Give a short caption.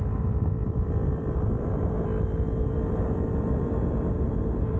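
Kawasaki Ninja 250R's parallel-twin engine running at a steady cruising pitch, heard from on the bike with wind and road rush underneath.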